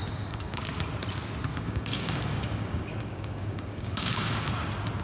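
Volleyballs being spiked and bouncing on the court, a scatter of sharp smacks that echo through a large hall, the loudest about four seconds in, over a steady low hum.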